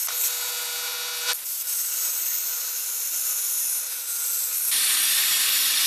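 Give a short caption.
CNC plasma cutter torch cutting 10 mm steel plate: a loud, steady hiss.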